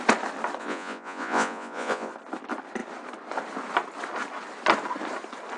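Nylon rain cover of a backpack tackle bag rustling as it is pulled over the bag and wrapped around it, with scattered sharp clicks and taps throughout.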